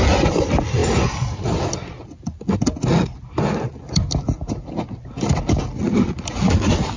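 Irregular clicks, knocks and scrapes of hands working a wiring plug and its wire in under plastic interior trim.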